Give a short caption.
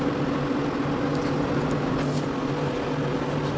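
Steady low mechanical hum of kitchen machinery.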